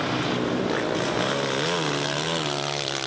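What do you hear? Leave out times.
Several racing quad ATV engines revving hard, their pitch climbing and dropping again and again with throttle and gear changes.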